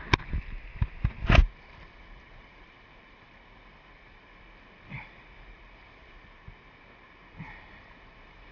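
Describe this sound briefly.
River water splashing and gurgling right at the microphone at the water's surface, as a swimmer floats through a small rapid.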